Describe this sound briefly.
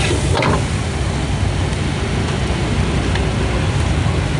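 Squid and shrimp stir-frying in a wok over a gas burner: a steady sizzle.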